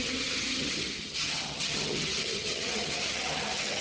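Caxirolas, plastic hand-held shaker rattles, being shaken by hand, giving a dry, hissing rattle in short, irregular bursts.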